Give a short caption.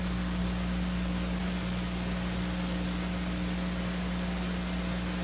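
Steady hiss with a low electrical hum underneath: the noise floor of an old analog video recording, with nothing else sounding.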